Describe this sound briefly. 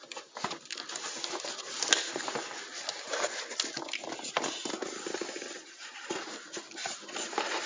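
Cardboard shipping box being torn open by hand: flaps ripping, scraping and crinkling.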